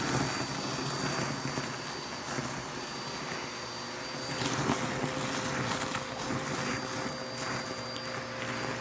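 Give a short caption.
Vacuum cleaner running steadily while its hose nozzle sucks up loose tissue paper squares from carpet.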